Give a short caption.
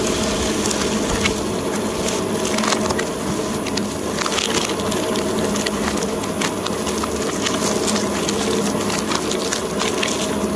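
Twin-shaft shredder's cutter discs crushing and cracking plastic surprise-egg capsules and their wrappers.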